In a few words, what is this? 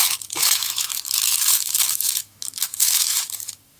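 packaging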